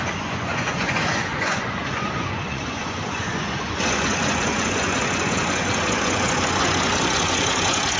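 Mercedes GL 350 CDI's V6 diesel engine idling steadily, heard louder and closer from about three and a half seconds in.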